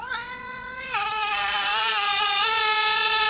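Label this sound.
cat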